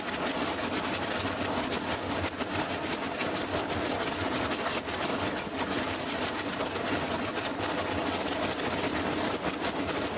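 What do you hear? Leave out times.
Hotpoint front-loading washing machine in a violent spin, its cabinet shaking hard and rattling and banging in a dense, steady clatter over a running hum. The heavy shaking is the sign of a badly unbalanced drum.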